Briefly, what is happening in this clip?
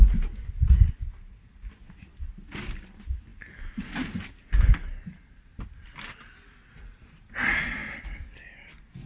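Footsteps moving through the house and up to the next floor: a string of irregular low thuds.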